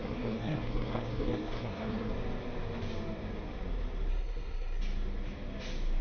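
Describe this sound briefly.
Heuliez GX 127 city bus under way, its diesel engine running with a note that shifts in pitch, along with a few short knocks or rattles.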